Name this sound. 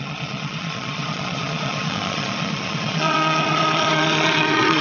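train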